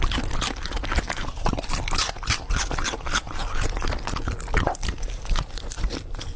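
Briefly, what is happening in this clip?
Golden retriever chewing and crunching raw yellow bell pepper and apple, a dense run of crisp, irregular bites.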